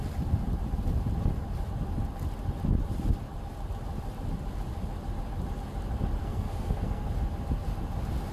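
Wind buffeting the microphone on the open deck of a motor lifeboat under way, with a thin steady hum from the boat's engine beneath it. A couple of stronger gusts hit about two and a half seconds in.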